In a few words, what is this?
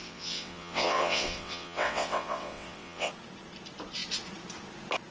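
measuring spoons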